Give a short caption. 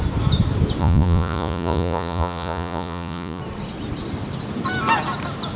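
Greylag geese calling.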